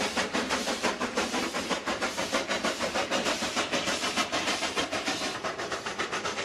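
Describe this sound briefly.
Steam locomotive working a train.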